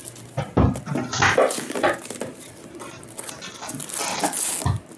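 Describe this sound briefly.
Cardboard hobby box of hockey card packs being opened and handled.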